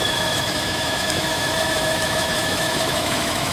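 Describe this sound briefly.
Electric drive motors of a red children's ride-on toy jeep whining as it pulls away.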